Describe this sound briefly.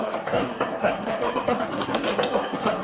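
Washing machine running a wash cycle: a steady motor hum under a dense, irregular rattling and clicking from the turning drum.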